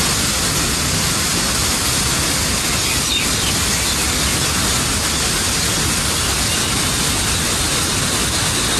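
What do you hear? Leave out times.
Water rushing out through an open dam gate, a steady, unchanging noise.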